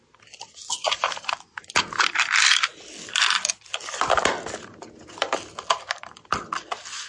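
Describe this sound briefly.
Small plastic containers clicked open and shaken, tipping sequins and beads out onto slime: a string of sharp clicks, rattles and rustles.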